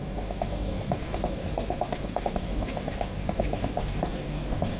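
Graphite pencil tapping and flicking short marks onto drawing paper to texture distant grass as dots: an irregular run of light ticks, several a second.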